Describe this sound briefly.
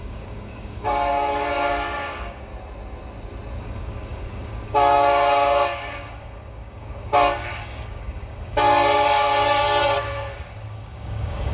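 BNSF diesel locomotive horn blowing the grade-crossing signal, two long blasts, one short and one long, as the coal train approaches.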